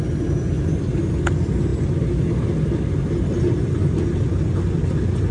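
Airliner cabin noise: a steady low rumble, with one light click about a second in.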